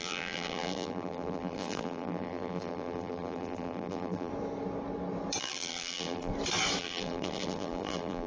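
Metal skimmer scraping and clinking against the inside of a cast-iron kazan as the last food is scooped out. There are a few short scrapes, the loudest two about five and a half and six and a half seconds in, over a faint steady hum.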